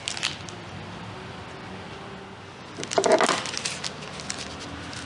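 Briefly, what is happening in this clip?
Clear plastic packaging bags crinkling and rustling as they are handled and opened.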